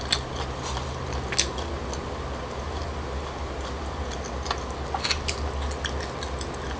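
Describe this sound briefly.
Close-up mouth sounds of someone chewing chewy Korean rice cakes (tteokbokki), with scattered small wet clicks and smacks over a faint steady low hum.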